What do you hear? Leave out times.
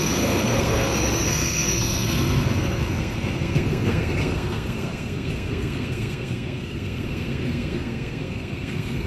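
Freight train of tank wagons hauled by two class 1275 diesel locomotives rolling through.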